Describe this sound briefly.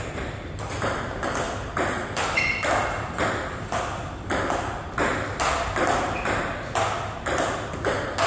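Table tennis ball being hit back and forth in rallies: a run of quick, sharp clicks from paddle strikes and bounces on the table, with short pauses between points.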